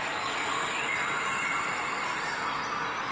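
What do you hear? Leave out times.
Steady outdoor background noise with birds chirping.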